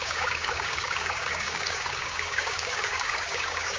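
Small shallow stream trickling over stones, a soft steady babble of running water.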